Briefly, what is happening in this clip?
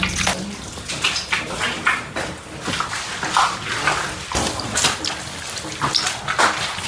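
Wet squelching and clicking of hands working raw chopped meat and sausage casing.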